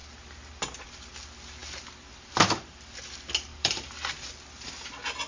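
Plastic side-dish containers and metal tongs knocking and clinking in a stainless-steel banchan station, a handful of separate knocks with the loudest almost two and a half seconds in, over a steady low hum.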